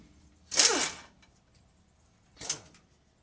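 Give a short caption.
Sharp metal clanks and rattles of hand tools against steel while working on a truck's front suspension.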